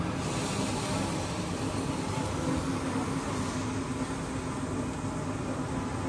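Seafood sizzling on a hot flat-top griddle: a steady hiss, with a faint low hum underneath.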